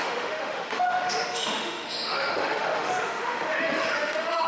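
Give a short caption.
Voices calling out across an echoing gymnasium during a youth basketball game, over the bounce of a basketball on the wooden court floor.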